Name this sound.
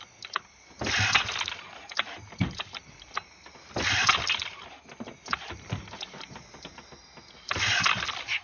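outboard motor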